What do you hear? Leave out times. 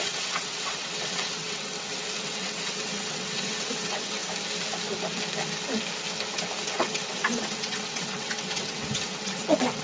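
Pork neck, mushrooms and onions sizzling steadily on a hot grill pan, with a few faint clicks now and then.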